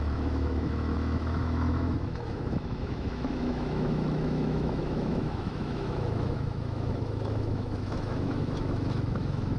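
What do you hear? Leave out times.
Motorcycle engine running while riding.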